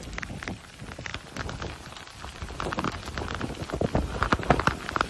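Heavy storm rain pelting down: a dense, irregular patter of hard drops striking a surface, growing heavier near the end.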